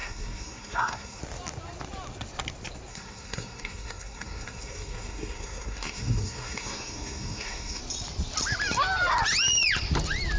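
Footsteps and light knocks on a metal playground ladder and structure as a child climbs, over a low rumble of handling or wind. Near the end comes a high-pitched squeal that rises and then falls.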